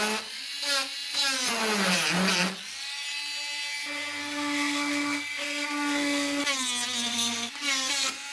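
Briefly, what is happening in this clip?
Handheld rotary tool whining as it grinds and bores into deer antler, its pitch dipping and recovering as the bit bites.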